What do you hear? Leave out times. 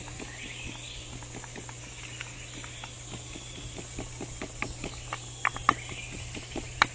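Wooden pestle pounding chili peppers in a ceramic bowl: a quick run of knocks.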